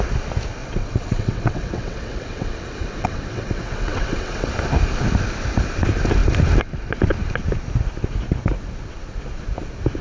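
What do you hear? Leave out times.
Surf washing and breaking around the angler, with wind buffeting the action camera's microphone and scattered sharp knocks and clicks from handling the rod.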